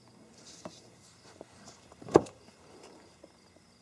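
Handling of a test light bulb in its socket and leads: a few light clicks, then one sharp knock a little over two seconds in.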